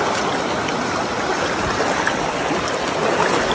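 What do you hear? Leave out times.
Shallow rocky creek rushing steadily over stones.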